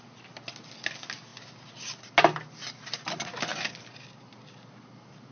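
Vertical window blind slats clattering and knocking together as they are pushed aside: a run of light rattles and clicks, with one louder knock about two seconds in.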